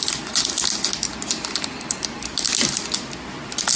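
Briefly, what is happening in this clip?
Plastic wrapper of a hockey card pack crinkling and crackling in irregular bursts as fingers pick and pull at its sealed seam, trying to tear it open; the stiff wrapper resists being torn by hand.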